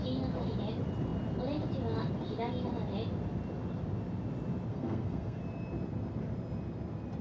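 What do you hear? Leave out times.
A JR West 223 series electric multiple unit running, heard from inside the front cab: a steady rumble of wheels on rail and running gear.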